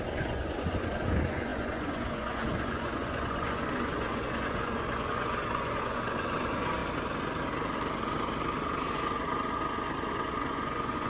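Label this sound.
truck engine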